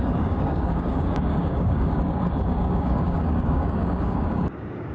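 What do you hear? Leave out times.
Jet engine noise from a Boeing 717's two rear-mounted Rolls-Royce BR715 turbofans, loud and steady, as the airliner climbs out low overhead after departure.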